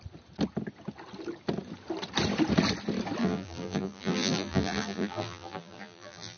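Water sloshing and splashing at the side of a small fishing boat, with irregular knocks and clatter, busiest in the middle.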